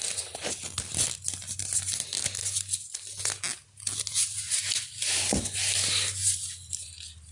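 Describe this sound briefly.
Plastic wrestling action figures handled close to a phone's microphone: rustling and rubbing.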